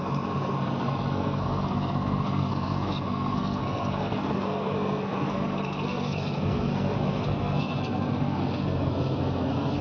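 Tractor diesel engine running steadily under load as it drives a PTO rotavator tilling a grassy field, the blades churning through the soil.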